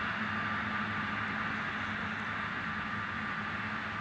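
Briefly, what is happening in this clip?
Boeing 777-300ER's GE90 turbofans at taxi idle as the airliner rolls past: a steady whine over a low hum, slowly fading.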